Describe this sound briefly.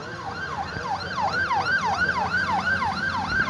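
Emergency siren in a fast yelp.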